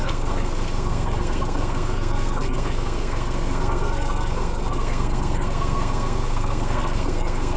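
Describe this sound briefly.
Car engine idling while stopped, a steady low rumble heard from inside the cabin.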